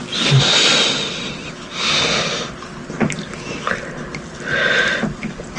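A person breathing heavily through the nose, several soft exhales, while straining to press a steel piston-pin C-clip into its groove by hand. A few faint small clicks come from the clip being worked against the piston.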